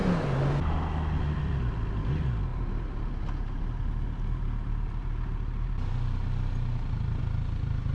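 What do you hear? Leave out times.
Motorcycle engine accelerating.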